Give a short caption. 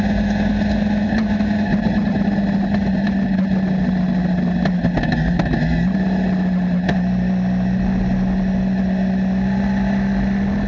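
Ginetta G40 race car's engine heard from inside the cockpit, held high in the revs at a near-steady pitch with a few brief dips.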